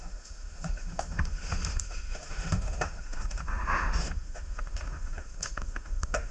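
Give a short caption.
Underwater sound picked up by the camera: muffled water noise with many small crackling clicks.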